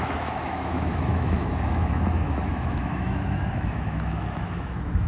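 A Ford truck-chassis ambulance driving away: steady engine hum and tyre noise that ease off as it pulls into the distance. No siren is sounding.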